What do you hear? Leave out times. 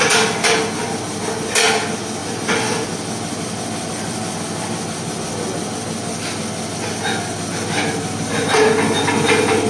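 Vegetable seed coating machine running with a steady motor hum, with a few sharp metallic knocks and clacks over it.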